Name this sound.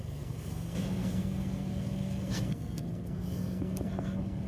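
motor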